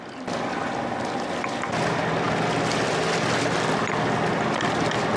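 Steady rushing noise of wind and water along the shore, with several sharp knocks near the end from a stone pestle pounding ginger and garlic in a stone mortar.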